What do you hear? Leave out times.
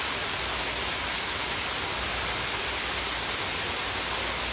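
A steady, unbroken hiss, even from low to very high pitch, with no animal calls or other events standing out.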